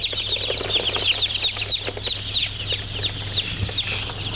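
A large crowd of newly hatched chicks peeping continuously, many short, high, falling cheeps overlapping one another.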